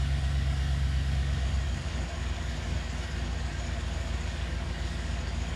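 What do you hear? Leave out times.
Chevrolet Silverado pickup's engine idling steadily, a deep even hum.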